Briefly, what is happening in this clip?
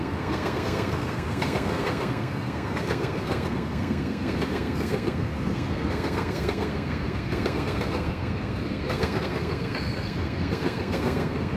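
Freight train cars rolling past: a steady rumble of steel wheels on rail with irregular clicking as the wheels cross rail joints.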